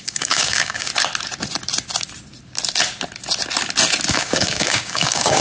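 Wrapper of a Panini Mosaic trading-card pack being torn open and crinkled by hand, in two spells with a short pause a little under three seconds in.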